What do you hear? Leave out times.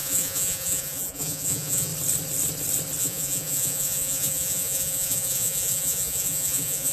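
Abrasive sanding pad pressed against a hazel wood box spinning on a wood lathe: a rapid, pulsing rasp over the lathe's steady hum.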